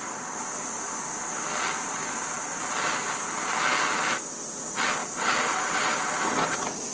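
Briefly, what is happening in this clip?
Handheld Bernzomatic propane torch burning steadily with a fluttering hiss as it heats a hardened steel tool blank to temper it blue.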